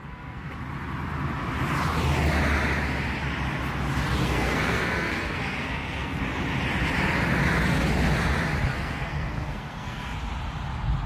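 Road vehicles passing, a rushing noise that swells and fades about three times over wind noise.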